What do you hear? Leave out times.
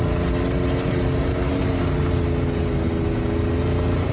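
Side-by-side UTV engine running steadily at trail speed.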